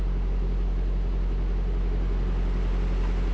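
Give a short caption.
A diesel engine idling steadily, a loud, even low hum.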